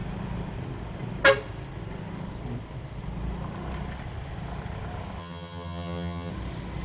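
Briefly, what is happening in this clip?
Honda Vario 125 scooter's single-cylinder engine running at low speed in slow traffic, under a steady hiss of rain and wet tyres.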